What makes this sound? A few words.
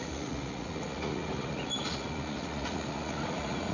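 truck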